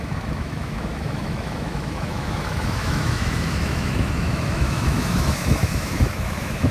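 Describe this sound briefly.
Steady road noise heard from a moving motorbike: a low rumble of engine, tyres and wind on the microphone.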